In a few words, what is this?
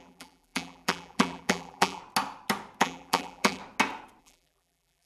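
hammer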